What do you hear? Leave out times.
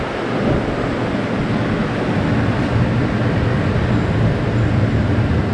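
Amsterdam metro train running at the station platform: a steady low rumble of wheels and motors.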